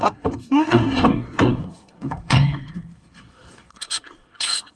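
Men's voices and chuckling in the first half, then a few light knocks and short hisses near the end.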